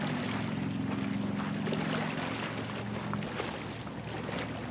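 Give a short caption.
An engine humming under a steady rushing noise like wind or water.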